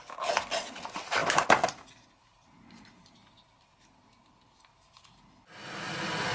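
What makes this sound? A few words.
torch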